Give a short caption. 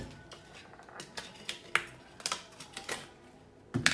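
Hard white plastic housing pieces of a Bosch CNHR22 hand mixer clicking and knocking as they are handled and set down on the floor, in irregular sharp taps.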